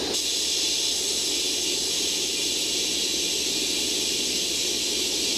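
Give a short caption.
DE10 diesel-hydraulic locomotive's engine idling steadily. The sound changes abruptly a few times, and in the later part a steady high hiss sits over the engine.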